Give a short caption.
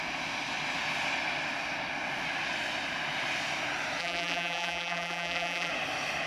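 Airliner engines running loud and steady, with a whining tone over the roar.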